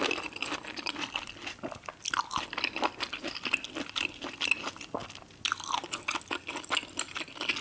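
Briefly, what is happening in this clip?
Close-miked chewing and biting of sauce-coated seafood boil food: a dense run of small mouth clicks and smacks, with a couple of brief lulls.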